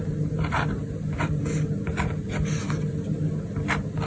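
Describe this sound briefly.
Fine-tipped marker pen scratching short strokes across a painted acrylic canvas: a faint, irregular series of brief scratches.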